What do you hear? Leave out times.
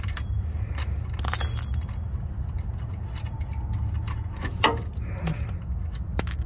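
Ratchet wrench and metal hardware clicking and clinking irregularly as the bolts of a turbo wastegate's exhaust band clamp are loosened.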